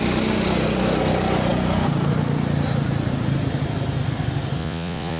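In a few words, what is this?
vehicle engine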